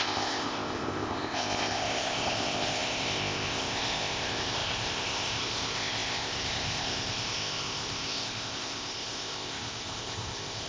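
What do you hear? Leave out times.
Trial truck's diesel engine working hard as the truck drives out of a pit and over rough ground, its pitch shifting up and down with the throttle.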